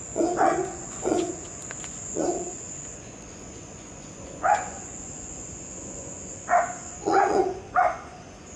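Monkeys calling from the trees: about ten short calls, some in quick pairs, with a pause of about two seconds partway through, over a steady high whine.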